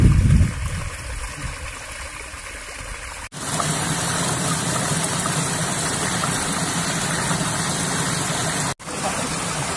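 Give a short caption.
Small mountain-stream cascades of water spilling over rocks, a steady rushing.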